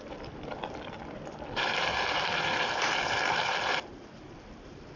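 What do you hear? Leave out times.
Shredded chicken cooking wet in a pot.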